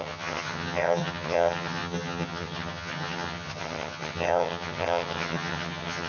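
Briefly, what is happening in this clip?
Shetland sheepdog barking as it runs an agility course: about six short, sharp barks.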